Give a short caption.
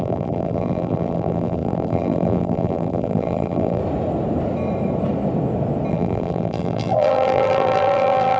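EMD GP40-2 diesel locomotive working hard in notch 8 as it approaches, its engine a steady heavy rumble.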